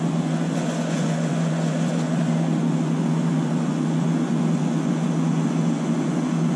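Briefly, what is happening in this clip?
A steady mechanical hum from a running motor, unchanging throughout.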